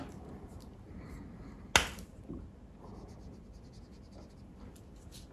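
Mostly near silence while a washable felt-tip marker is handled: picked out of its cardboard box and uncapped, with one sharp click about one and a half seconds in and a few faint clicks and light rubbing around it.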